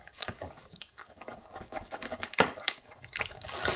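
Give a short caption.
Packing tape being picked at and torn off the top of a cardboard box.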